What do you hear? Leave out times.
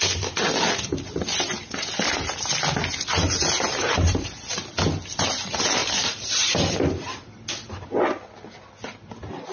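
Clear plastic shrink-wrap being torn and peeled off a cardboard box, crinkling and crackling.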